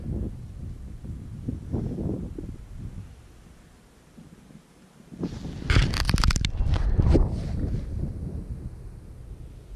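Wind buffeting the microphone on open lake ice, with a loud burst of rustling and scraping from clothing or gear handling for a second or two from about five and a half seconds in.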